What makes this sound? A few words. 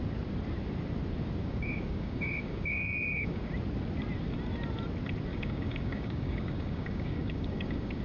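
whistle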